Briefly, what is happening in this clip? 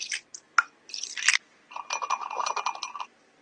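Silicone spatula stirring and folding a thick cream-cheese batter in a glass bowl: soft squelching strokes with many sharp clicks and clinks where the spatula knocks and scrapes the glass.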